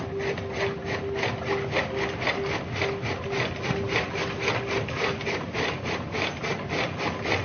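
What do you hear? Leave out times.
Bull-powered gear toka machine running: its metal gearing and drive clatter in a quick, even rattle.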